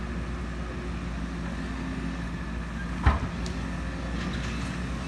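Excavator's diesel engine running steadily, with one sharp bang a little under three and a half seconds in.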